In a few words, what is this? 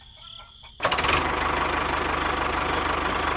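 rooster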